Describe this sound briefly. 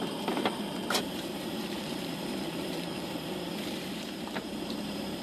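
Camp-kitchen handling sounds: cookware and gear set down on a metal camp table, giving a scattering of sharp clacks over a steady low rushing background.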